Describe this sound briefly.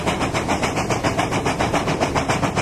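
NSWGR 59 class 2-8-2 steam locomotive 5910 running at speed, its exhaust beating fast and steadily along with the running noise of the train.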